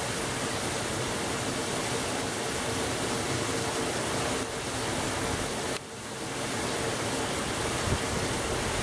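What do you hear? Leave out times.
Heavy rain falling steadily, a dense even hiss, with a faint steady hum underneath.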